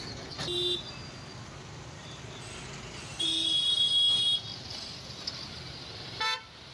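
Busy street traffic with vehicle horns honking: a short toot about half a second in and a longer, louder blast about three and a half seconds in, over a steady rumble of engines and crowd.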